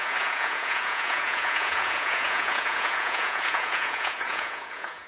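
Audience applauding, a steady even clatter of many hands that dies away near the end.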